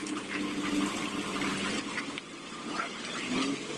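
Heavy three-axle dump truck's diesel engine running as the truck moves slowly forward, with a steady engine note and scattered clicks. Near the end the engine note briefly rises and falls.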